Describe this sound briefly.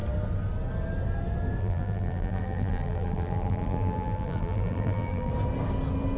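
Alstom Citadis low-floor electric tram running, with a steady low rumble. Over it.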